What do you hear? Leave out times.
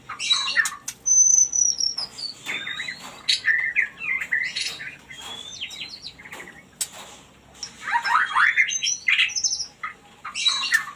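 White-rumped shama (murai batu) calling.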